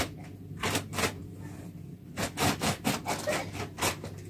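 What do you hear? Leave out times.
Sheets of thin baked flatbread crackling and rustling as they are lifted, folded and stacked on a metal tray. After a quiet start.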